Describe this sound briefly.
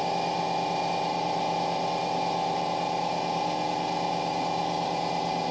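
A motor running steadily, an even mechanical whine that holds the same pitch throughout.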